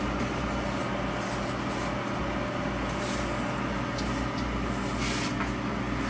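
Steady low mechanical hum with several constant tones, like a motor or fan running, and a few faint brief noises over it.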